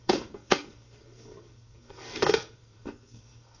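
A few sharp clacks and rattles of metal hand tools being handled as a pair of pliers is picked up: two quick knocks within the first second, a short rattling cluster about two and a half seconds in, then a lighter knock.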